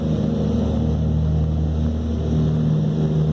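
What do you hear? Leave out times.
Douglas DC-3's twin radial piston engines and propellers running steadily at high power through the takeoff roll and climb-out, heard from inside the cabin as a loud, even drone.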